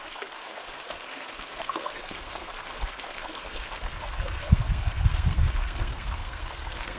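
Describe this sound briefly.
A small, shallow mountain creek running over rocks, a steady trickling rush.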